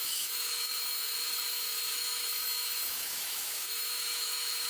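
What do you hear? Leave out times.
Bench belt-and-disc sander running at a steady pitch, with a steady whine over the motor noise, while a small wooden piece is pressed against the moving belt and sanded.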